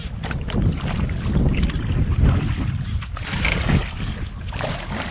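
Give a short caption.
Wind rumbling against the microphone of a camera riding on a canoe being paddled across open water. The rumble swells and eases, with faint ticks of water against the hull.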